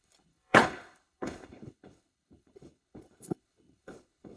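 A loud thunk less than a second in as a glass loaf pan is set down on a cutting board, then a lighter knock. A run of soft, irregular taps and bumps follows as bread dough is put into the pan and pressed down by hand.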